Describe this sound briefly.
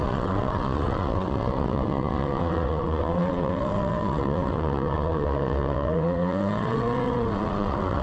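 Lynx RS 600 snowmobile engine running under way along the trail, its pitch wavering with the throttle.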